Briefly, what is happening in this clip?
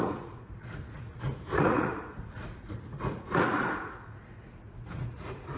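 Cleaver chopping down through a whole pineapple onto a wooden cutting board.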